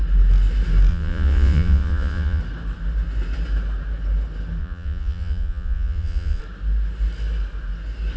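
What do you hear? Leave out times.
Canadian National freight train of stacked intermodal containers rolling directly over a microphone lying between the rails: a loud, steady, deep rumble of steel wheels on the rails, with faint clicks and rattles over it.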